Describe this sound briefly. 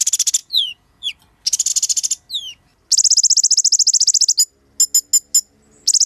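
Crimson sunbird (kolibri konin) singing vigorously.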